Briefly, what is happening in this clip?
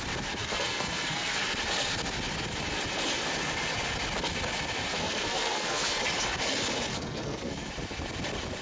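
Passenger train running at high speed, heard from aboard a coach: a steady loud rush of wheels, track and wind with clickety-clack.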